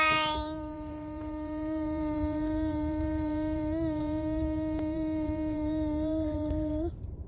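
A young boy's voice holding one long, drawn-out note at a steady pitch, loudest at the start, cut off about seven seconds in. A low road rumble from the moving car lies under it.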